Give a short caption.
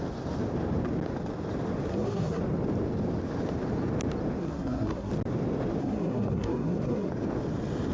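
Wind rushing over a helmet-mounted camera's microphone during a downhill ski run, mixed with the hiss of skis sliding on soft, ungroomed corn snow.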